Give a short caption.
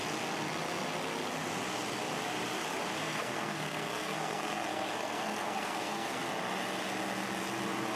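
Several demolition derby trucks' engines running and revving at once, their pitches wavering up and down over one another without a break.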